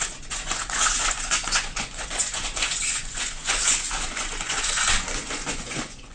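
Silver foil trading-card pack being torn open and crinkled in the hands: a continuous crackling of foil wrapper, with one sharp snap a little past four and a half seconds in, the loudest moment.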